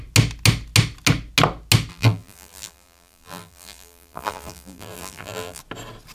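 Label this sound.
hammer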